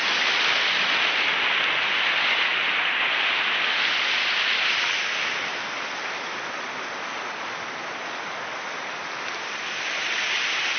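Floodwater rushing across a road and spilling off its edge, a steady noise of flowing water. It drops a little for a few seconds in the middle, then rises again near the end.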